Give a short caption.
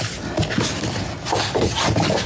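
A worn paperback cookbook being opened and its pages handled and turned: faint, scattered paper rustles and soft taps.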